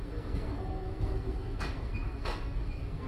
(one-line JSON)
{"title": "Eranakulam, Eranakulam town, arrival", "date": "2009-11-09 10:07:00", "description": "India, Kerala, Eranakulam, train, railway station", "latitude": "9.99", "longitude": "76.29", "altitude": "7", "timezone": "Asia/Kolkata"}